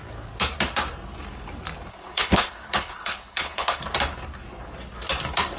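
Two spinning Beyblade tops clashing against each other in a plastic stadium: a string of sharp clicks in small clusters, with a quicker flurry of hits near the end.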